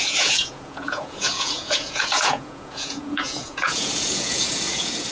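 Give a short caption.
Nylon insulated lunch bag rustling and a food jar knocking as it is packed and the drawstring pulled.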